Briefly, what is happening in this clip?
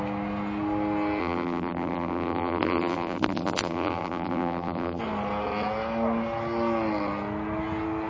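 Radio-controlled aerobatic model airplane's engine and propeller droning steadily overhead.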